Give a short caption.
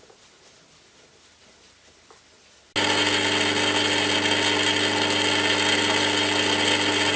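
Small bench lathe (Cowells 90) running under its electric motor: a steady mains hum with a whirring mechanical drone.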